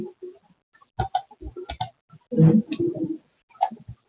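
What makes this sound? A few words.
clicks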